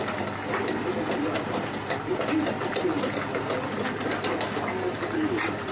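Tibetan mastiff puppies eating from metal bowls: a busy run of quick clicks and smacks from chewing and lapping, with short, low vocal sounds from the puppies.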